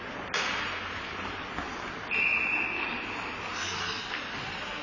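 Hockey referee's whistle blown once, a short high steady blast about two seconds in, signalling a stoppage in play. About half a second in, a single sharp crack of an impact on the ice or boards.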